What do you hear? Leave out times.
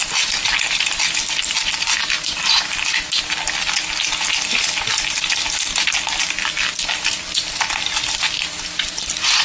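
Close-miked ASMR eating sounds: chewing and wet mouth clicks from a mouthful of rice and egg curry, mixed with fingers squishing and gathering sticky curry-soaked rice on the plate. The sound is a dense, continuous run of small wet clicks and crackles.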